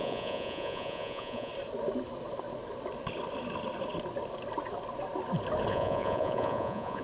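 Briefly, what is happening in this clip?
Scuba regulator breathing underwater.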